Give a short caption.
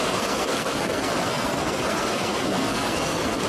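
River current flowing, a steady rush of moving water.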